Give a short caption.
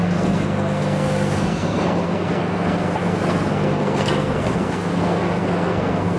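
Sectional screw flight forming machine running with a steady low hum from its hydraulic drive, with a few light clicks as a steel ring blank is pressed between the dies.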